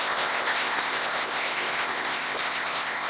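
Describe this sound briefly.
Audience applauding, a steady, loud clapping from many hands.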